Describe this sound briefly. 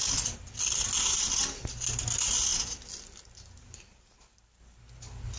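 Knife blade scraping a block of red clay, a run of dry rasping strokes shaving powder off its surface.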